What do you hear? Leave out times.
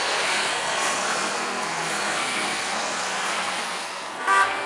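Lion Air Boeing 737's CFM56 turbofans.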